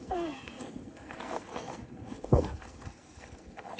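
A pickaxe swung down onto gravel at a Pepsi can, with one loud sharp hit about two and a half seconds in and smaller knocks and crunches of gravel around it.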